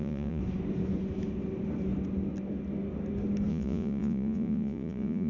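Running noise of a light-rail tram heard from inside its cab: a steady electric hum over a low, even running noise.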